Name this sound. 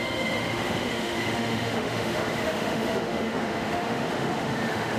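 train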